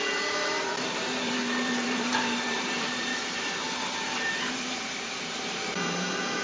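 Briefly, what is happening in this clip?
Steady whirring of sawmill machinery, with scattered knocks and clanks from heavy timber being handled on the hoist.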